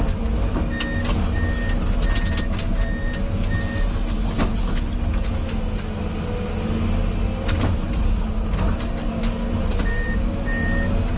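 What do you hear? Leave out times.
Heavy diesel plant engines running steadily.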